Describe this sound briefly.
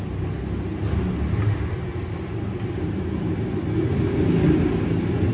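Steady low background rumble.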